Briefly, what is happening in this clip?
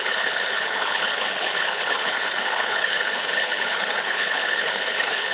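Laplosh hand-pushed electric cultivator's single-phase motor running under load as it cuts a potato furrow in tilled soil, a steady, even whine.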